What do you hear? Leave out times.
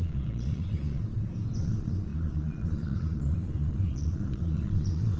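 A steady low engine drone, with short high bird chirps over it.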